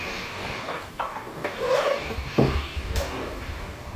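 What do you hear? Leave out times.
Irregular knocks, bumps and scuffs as kittens scramble around and against an upturned plastic storage bin on a wooden floor.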